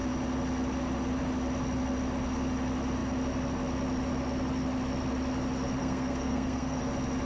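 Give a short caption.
M35A2 two-and-a-half-ton army truck's turbocharged six-cylinder multifuel engine running steadily under way, heard from inside the cab as a loud, even drone with a steady high whine over it.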